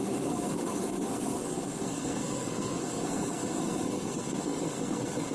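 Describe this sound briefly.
Small laboratory gas burner being lit: gas hissing as the valve opens.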